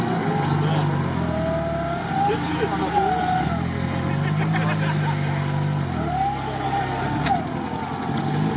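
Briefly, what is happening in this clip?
Suzuki Samurai's engine revving up and down again and again as the off-roader grinds slowly forward through deep swamp mud.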